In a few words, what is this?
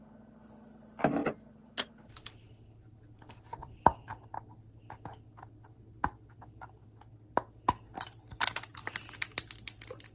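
plastic packaging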